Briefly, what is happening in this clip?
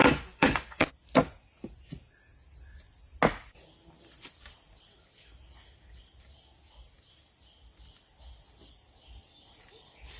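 The last strokes of a hand saw.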